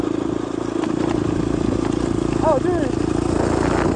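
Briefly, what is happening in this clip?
Motorcycle engine heard from on board on a dirt road.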